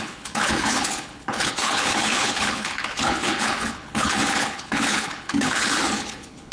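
Wet concrete being scraped out of a tipped bucket into a plastic paver mold with a wooden paint stir stick: repeated gritty scraping strokes, about one a second, with the mix sliding and dropping into the mold.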